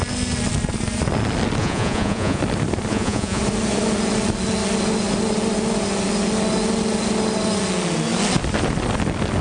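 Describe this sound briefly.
3DR Solo quadcopter's electric motors and propellers whirring steadily.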